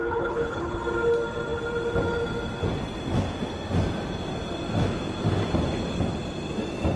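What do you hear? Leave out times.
E351 series limited-express electric train pulling away from a platform: the wheels knock over the rail joints faster and faster, and a high motor whine rises in pitch as it gathers speed.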